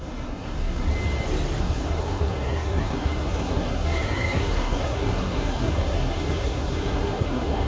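Elevator car doors sliding open near the start, then the steady background rumble of the metro station coming in through the open doors, with a few faint short beeps.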